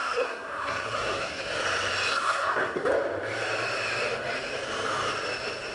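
Electric Tamiya M05 radio-controlled touring cars running laps on a carpet track: a high motor and gear whine with tyre rush that swells and fades as the cars pass and move away.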